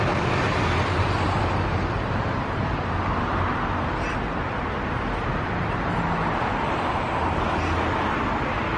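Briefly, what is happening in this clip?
Little ravens cawing over the steady noise of traffic on a busy road.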